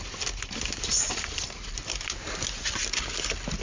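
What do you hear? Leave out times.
Glossy pages of a photobook being turned by hand.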